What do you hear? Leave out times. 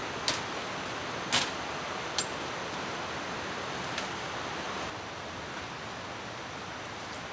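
Steady rushing of running water, like a jungle stream.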